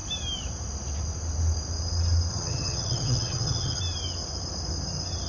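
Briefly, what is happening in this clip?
Steady high-pitched chorus of insects.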